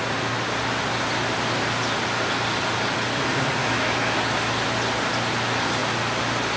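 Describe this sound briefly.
Steady rushing background noise with a low hum underneath, unchanging throughout.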